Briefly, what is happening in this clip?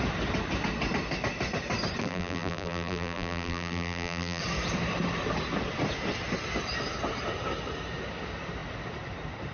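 An NJ Transit Bombardier ALP-45A dual-mode locomotive passes close by on its diesel engines, pulling bi-level coaches, with a steady engine hum and whine.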